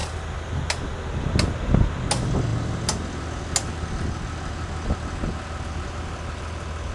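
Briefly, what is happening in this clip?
Diesel engine of a crawler-mounted soil-nail drilling rig running steadily.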